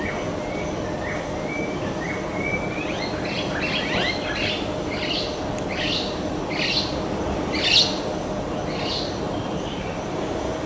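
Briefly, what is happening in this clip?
Birds calling.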